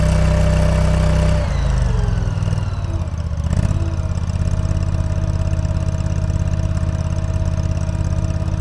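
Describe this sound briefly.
Honda GX690 V-twin gas engine of a Stag WL322 mini skid steer starting and running with a rough, uneven beat.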